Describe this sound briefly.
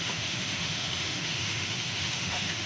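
Chicken pieces sizzling as they fry in oil in a non-stick wok, stirred with a wooden spatula, over the steady hum of a kitchen extractor fan.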